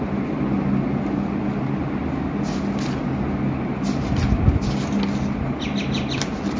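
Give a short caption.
A steady low mechanical hum over background noise.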